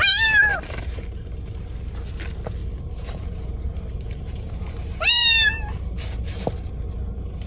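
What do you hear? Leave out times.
Bengal kitten meowing from inside a mesh pet carrier.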